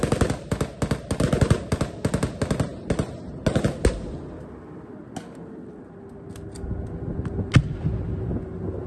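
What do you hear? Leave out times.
Rifle fire from several soldiers' rifles at close range.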